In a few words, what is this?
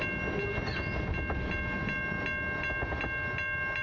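crossing bell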